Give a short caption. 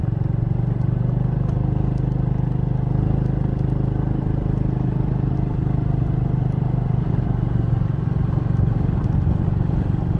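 Motorcycle engine running steadily while being ridden.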